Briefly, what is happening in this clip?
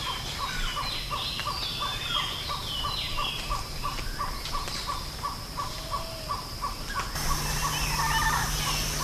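Mixed calls of tropical forest birds: whistles and chatters over a long, fast series of evenly repeated notes.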